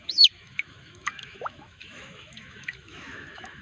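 Shallow pond water dripping and sloshing faintly as a fish stirs in it, with scattered small splashes. A few short, high chirps that fall in pitch cut through, the loudest near the start.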